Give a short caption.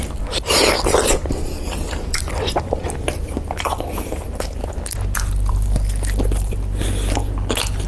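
Close-miked mukbang eating: a man chewing mouthfuls of rice and chicken, with many sharp wet mouth clicks and smacks.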